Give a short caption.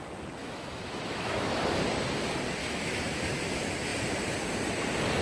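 Mediterranean Sea waves breaking and washing ashore.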